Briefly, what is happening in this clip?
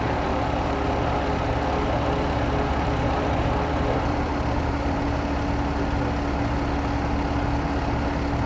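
Fire engine's diesel engine idling steadily, with a constant hum over the running.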